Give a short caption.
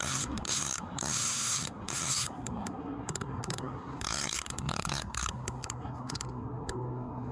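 Fly reel's click-and-pawl ratchet buzzing in irregular bursts as a hooked salmon is played, taking and giving line.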